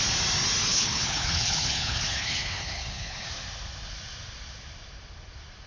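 Airbus A380's four Rolls-Royce Trent 900 turbofans at takeoff thrust on the takeoff roll: loud jet noise whose whine falls in pitch as the aircraft passes, then fading steadily as it moves away down the runway.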